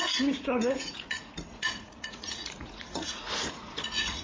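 Metal forks clicking and scraping on ceramic plates, over the wet hiss of noodles being slurped and eaten.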